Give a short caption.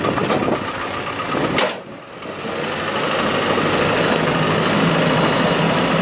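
2013 Caterpillar 420F backhoe loader's diesel engine idling steadily, with a constant high whine over the engine note and a few sharp clicks.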